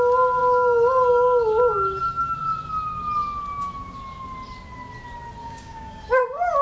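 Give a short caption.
Carolina Dog howling along to a fire truck's wailing siren.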